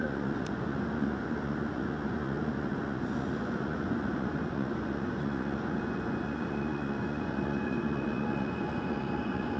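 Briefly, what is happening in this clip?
Gwangju Metro Line 1 electric train pulling out of a station and picking up speed into the tunnel.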